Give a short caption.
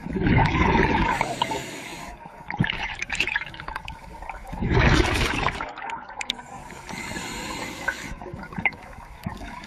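Scuba diver breathing through a regulator underwater.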